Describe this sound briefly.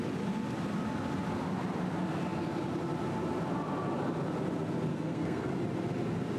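Dark-ride vehicle and effects soundtrack.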